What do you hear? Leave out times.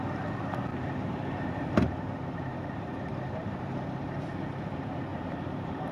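Steady hum of idling truck engines.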